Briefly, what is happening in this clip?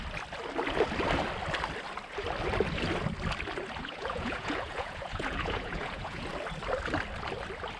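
River water washing and splashing against a small paddled boat as it is paddled upstream. A steady rushing wash with irregular splashes.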